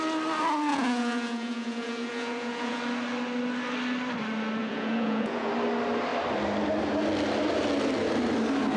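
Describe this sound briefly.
Gibson GL458 4.5-litre V8 of a Vanwall Vandervell 680 Le Mans Hypercar racing on track: the engine note holds at high revs.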